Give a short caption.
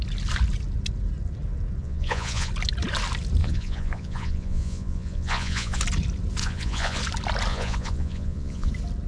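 Water splashing and sloshing in irregular bursts, over a steady low rumble.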